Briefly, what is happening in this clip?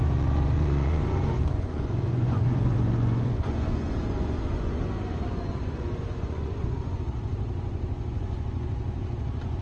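Yamaha FZ-07's parallel-twin engine running under way, its pitch climbing and falling several times as the bike accelerates and eases off, over road noise.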